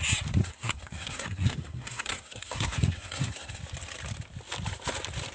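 Handling noise from wrapping a caught bird in a brown paper sleeve: paper rustling and irregular low knocks and bumps as the sleeve is handled and tied with string.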